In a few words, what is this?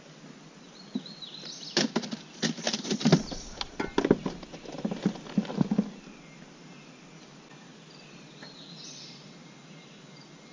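fish handling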